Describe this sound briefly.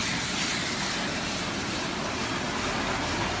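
Shay geared steam locomotive working its train past, with exhaust chuffing and the rumble of the running gear and cars. The sound slowly fades as the locomotive pulls away.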